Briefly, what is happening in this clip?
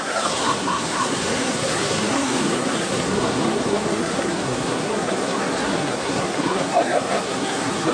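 Heavy surf breaking on a sandy beach: a steady, loud rush of waves and foam. A few short shouts from men wading into the waves cut through it now and then.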